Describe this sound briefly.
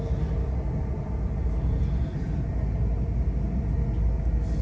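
Running noise inside a Class 350 Desiro electric multiple unit at high speed under full power: a steady low rumble of wheels and track, with a steady whine from the traction equipment.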